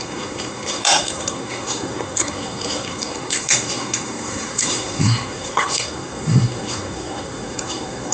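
Eating sounds: a spoon clinking against a plate of fried instant noodles every second or two, the loudest clink about a second in, with soft chewing between.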